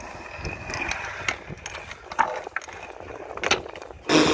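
Freestyle scooter wheels rolling on asphalt, with foot pushes and small clicks. Near the end there is a loud harsh hit lasting about half a second as the scooter meets the ledge.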